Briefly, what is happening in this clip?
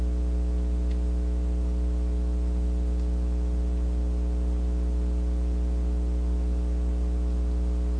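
Steady electrical mains hum: a low, unchanging tone with a ladder of buzzing overtones, with no other sound standing out.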